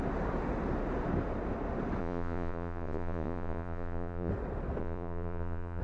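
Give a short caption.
Buell XB12X Ulysses motorcycle's air-cooled V-twin running on the road as the rider rides along.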